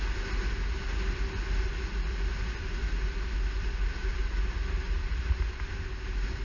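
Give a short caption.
Steady wind buffeting on a microphone mounted on the hood of a moving car, over the car's constant road and engine hum.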